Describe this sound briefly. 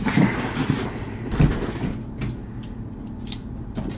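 A cardboard shipping case being handled on a table and opened: scattered knocks and thumps, with several short bursts of scraping and rustling cardboard as the flaps are worked open.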